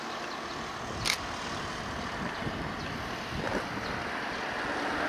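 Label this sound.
vehicle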